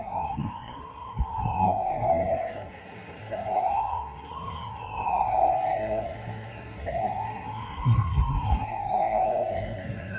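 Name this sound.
siren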